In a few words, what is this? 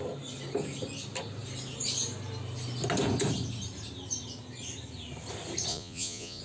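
control lever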